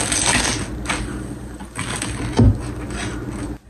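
Chef's knife cutting through an extra-crispy, butter-fried quesadilla, the tortilla crust and crisped cheese crunching and crackling. A single loud knock comes about two and a half seconds in, as the blade meets the wooden cutting board. The crunching stops suddenly near the end.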